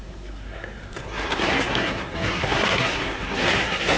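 Thin nylon backpack fabric rustling and crinkling as it is handled and turned over, starting about a second in and going on irregularly.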